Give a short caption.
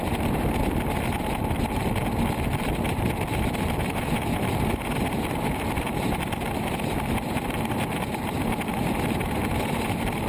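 Motorcycle cruising at steady motorway speed: a constant rush of wind noise over an even engine drone, with no change in pace.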